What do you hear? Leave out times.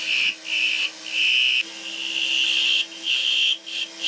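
Wood lathe running with a steady motor hum while a turning tool cuts the spinning wooden blank, a hissing shaving sound that keeps breaking off and coming back as the tool is pressed in and eased off.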